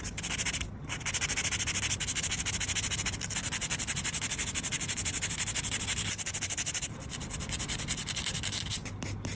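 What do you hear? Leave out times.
A nail file rasping back and forth in quick strokes across clear false nail tips, shaping them.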